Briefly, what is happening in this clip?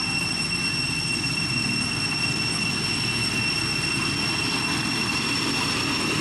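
Steady outdoor background rumble, like distant traffic or wind, with a constant thin high-pitched whine on top.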